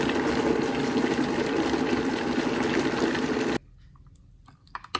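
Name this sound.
blender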